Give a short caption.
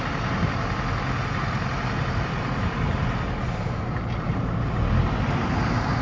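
Rice combine harvester running steadily, a continuous machine noise with a low engine hum underneath.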